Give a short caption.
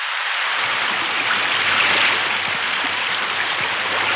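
Storm sound.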